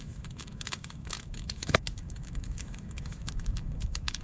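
Wood campfire crackling, with sharp irregular pops throughout and one louder pop about two seconds in.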